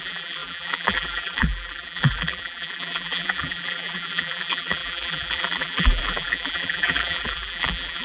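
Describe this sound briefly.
Wooden baton striking the spine of an ESEE Laser Strike fixed-blade knife to drive it through a piece of dry, hard madrone: sharp knocks in irregular runs.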